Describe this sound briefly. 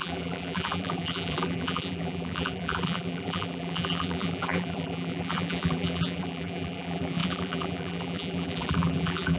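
Typing on a computer keyboard: irregular key clicks in short runs.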